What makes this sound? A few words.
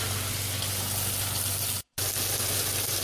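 frying pan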